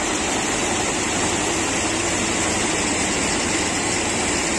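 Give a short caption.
Plasser RM80-92U ballast cleaning machine working on the track: its engine and ballast-cleaning machinery make a loud, steady mechanical din without a break.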